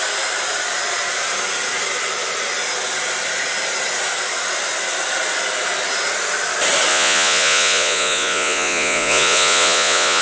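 HomeRight Super Finish Max electric HVLP paint sprayer running as it sprays paint, a steady airy rush like a hair dryer. It gets louder about six and a half seconds in.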